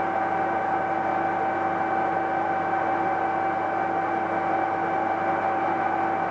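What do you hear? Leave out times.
IZh 1I611P metal lathe running with its newly fitted chuck spinning: a steady whine of several fixed tones over a mechanical hum.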